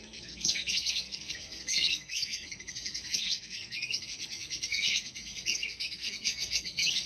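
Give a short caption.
Male lovebird chattering in the long, rapid, stuttering 'konslet' ngekek style, used as a lure sound to stir a male's breeding drive.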